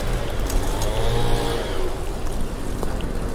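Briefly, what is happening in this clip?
Steady rushing wind and road noise on a bicycle-mounted GoPro's microphone while riding, with scattered light ticks.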